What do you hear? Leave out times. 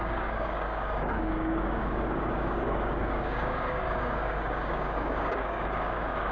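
Scania truck's diesel engine idling steadily, with a few sharp knocks and clicks along the way.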